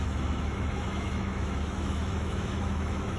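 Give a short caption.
Skid steer's diesel engine running steadily as the machine drives, a constant low drone.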